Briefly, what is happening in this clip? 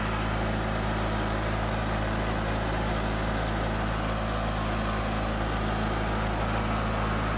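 Murray riding lawn mower's engine running steadily at full throttle while the mower drives along.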